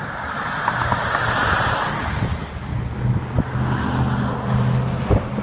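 Cars passing on a multi-lane highway, tyre and engine noise swelling about one and a half seconds in and then easing, with wind on the microphone.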